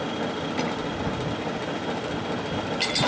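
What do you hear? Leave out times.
TEM2 shunting diesel locomotive's six-cylinder diesel engine running steadily as the locomotive creeps along the track.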